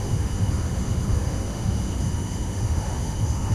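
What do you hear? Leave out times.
Crickets and other night insects chirping steadily, one high, evenly pulsing trill over several held tones, above a low rumble. A few sharp ticks stand out now and then.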